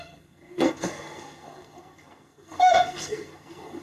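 A toddler's high-pitched vocal sounds: a short one at the start and a louder call about three seconds in. A single short knock comes about a second in.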